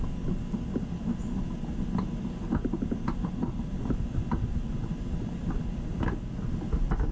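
A gloved hand working a rag inside a jet ski's engine compartment, wiping around the oil filter area: scattered light knocks and rubs over a steady low rumble.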